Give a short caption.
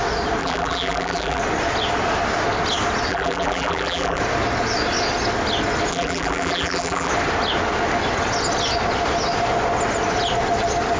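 Level crossing warning bell ringing on and on with rapid strokes, a steady ring that signals the barriers are down for an approaching train. Small birds chirp over it.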